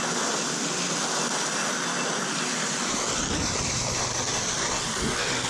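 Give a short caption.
Wind buffeting the microphone over a steady outdoor hiss.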